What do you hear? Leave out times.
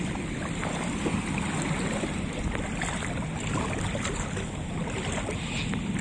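Sea water washing over and around shore rocks, a steady rush of surf.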